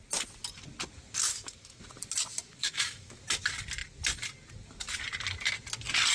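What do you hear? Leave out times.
Plastic and metal parts of a toy tanker truck cracking and snapping under sandal heels and soles, with loose pieces scraping and clinking on concrete.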